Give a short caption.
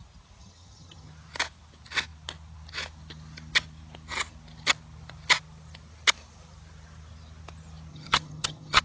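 Knife carving a tree-root spindle for a hand drill.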